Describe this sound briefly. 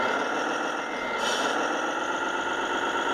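Radio-controlled model truck's engine sound, played through its sound module's speaker: a steady run.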